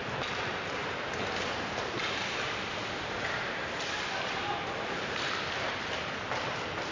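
Ice hockey play in an indoor rink: skates scraping the ice and repeated clacks of sticks and puck, with indistinct spectators' voices, all echoing in the large arena.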